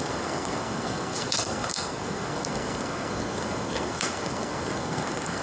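A few short, sharp clicks and snips from hands working with tape and paper on a paper model gun, two close together about one and a half seconds in and another a couple of seconds later, over a low hiss.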